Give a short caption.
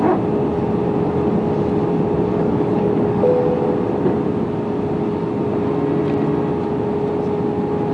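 Steady cabin noise of an Airbus A320 in descent: engine and airflow noise with a constant hum-like tone running through it, heard from inside the cabin by a window seat.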